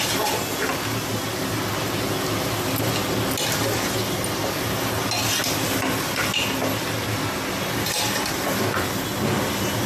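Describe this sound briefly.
Metal spoon stirring chunks of spiced mutton in an aluminium pressure cooker: irregular clinks and scrapes of metal on metal, about a dozen over the stretch, over a steady sizzle of the meat frying.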